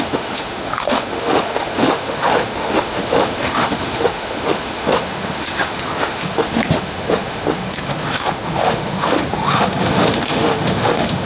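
Crispy rice crackers (guoba) being bitten and chewed: an irregular run of sharp, dry crunches, several a second.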